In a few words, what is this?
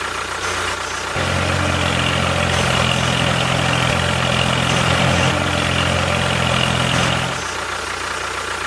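toy excavator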